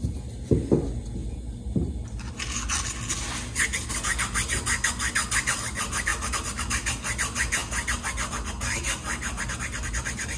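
Sandpaper scrubbing back and forth inside a chainsaw's cylinder bore, rubbing off aluminum deposits smeared onto the wall by the scored piston. A few dull knocks come first as the cylinder is handled. Then quick, steady rhythmic strokes start about two seconds in, with a brief pause near the end.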